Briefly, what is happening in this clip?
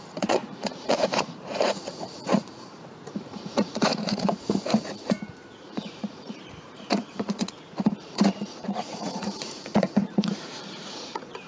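A metal blade scraping old beeswax brood comb off a wooden frame: irregular rasping scrapes and sharp clicks in clusters, with short pauses between strokes.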